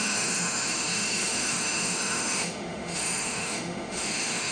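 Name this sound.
laser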